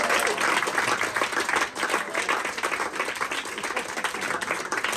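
A crowd applauding, the clapping loudest at the start and easing off a little, with a few voices calling out over it near the start.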